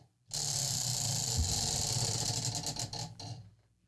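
Tabletop prize wheel spinning, its pointer clicking rapidly against the pegs, the clicks slowing until the wheel stops about three and a half seconds in. A low thump partway through.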